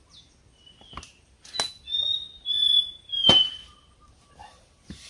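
A few sharp knocks of things being handled, and over them a short bird call of three whistled notes, the last one sliding down.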